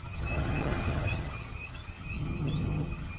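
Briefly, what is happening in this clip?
Rapid, repeated bird-like chirps over a low rumble.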